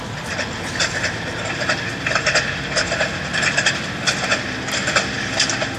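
Passenger train running, heard from inside the carriage: a steady low rumble with frequent, irregular clacks and rattles.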